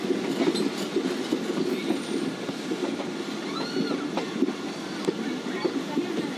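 Passenger train coaches running along the track, heard from an open doorway: a steady rumble of wheels on rails with many irregular clicks, and a few brief high squeals from the wheels on the curving line.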